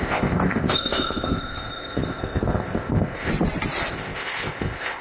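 Handling noise: a cardboard box is opened and a polythene bag crinkles as a face shield is drawn out of it. A single bell chime starts suddenly about a second in and rings steadily for about two and a half seconds.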